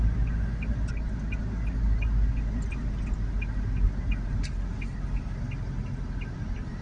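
Car cabin noise while driving: a steady low rumble of engine and tyres on the road, with a faint light ticking about three times a second.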